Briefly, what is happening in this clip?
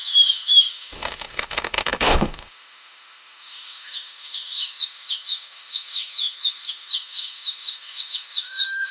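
Birds twittering faintly in a fast, unbroken stream of short high chirps.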